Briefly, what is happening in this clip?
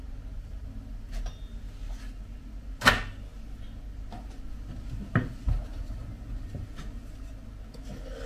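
Kitchen handling sounds: knocks and clatter of pans and utensils.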